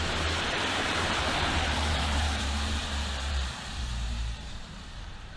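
A vehicle driving past on a wet street: its tyre hiss swells and fades over about four seconds, over a low rumble.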